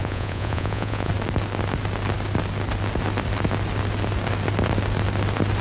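Surface noise of an old film soundtrack: a steady low hum and hiss with scattered crackling clicks.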